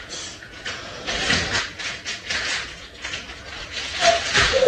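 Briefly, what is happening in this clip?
Soft, irregular rustling and scuffing from hands working in hair and clothing.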